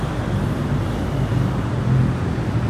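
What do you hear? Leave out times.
Steady city road traffic: a continuous low rumble and hum of engines and tyres from the street below.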